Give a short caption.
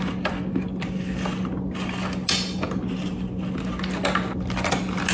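Irregular clicks and rattles of hard candy-coated chocolate eggs in a clear plastic tub being handled.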